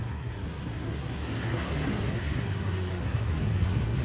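Road traffic noise, a steady rumble that grows louder toward the end as a vehicle approaches.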